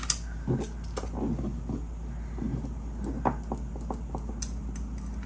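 Light handling noises with scattered small clicks: beads and small plastic bead trays being moved about and a half-strung bead necklace on beading wire being lifted, over a steady low hum.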